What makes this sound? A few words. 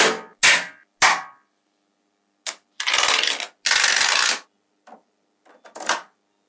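magnetic balls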